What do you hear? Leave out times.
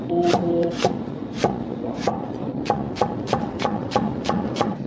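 Chinese cleaver chopping vegetables on a cutting board.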